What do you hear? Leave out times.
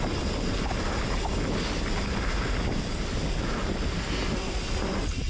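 Hardtail mountain bike descending a rough trail: a steady rush of wind on the GoPro's microphone over a low rumble of tyres, with scattered clicks and rattles.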